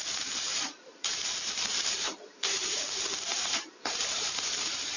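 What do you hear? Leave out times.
Stick-welding arc from a mini 250 inverter welder burning a 3.2 mm electrode.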